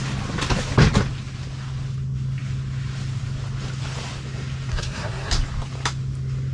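Scattered clicks and knocks from fishing gear and a fish being handled by hand, the loudest about half a second in, over a steady low hum.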